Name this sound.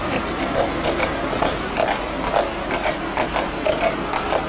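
horse hooves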